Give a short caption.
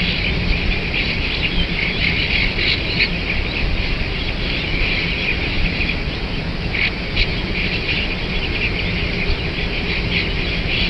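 A feeding flock of bramblings calling continuously: a dense chatter of short, overlapping high calls, over a steady low background noise.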